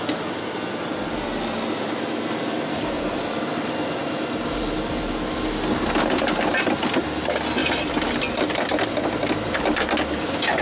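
A truck engine running steadily. From about five and a half seconds in, rapid metallic clanking and rattling plays over it.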